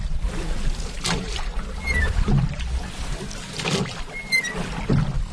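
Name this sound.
paddle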